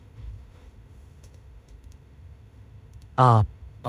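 A few faint computer mouse clicks, then a single short voice sound lasting about a third of a second near the end.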